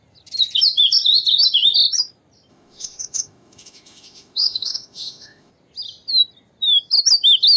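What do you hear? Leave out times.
Male painted bunting singing.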